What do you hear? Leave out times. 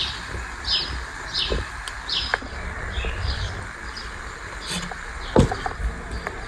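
Meat cleaver chopping peeled tomatoes on a wooden cutting board.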